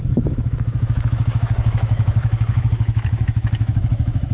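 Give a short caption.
Motorcycle engine running with an even pulsing hum.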